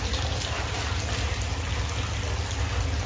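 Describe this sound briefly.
Hot spring water flowing steadily into a rock bath, a continuous trickling splash, over a steady low rumble.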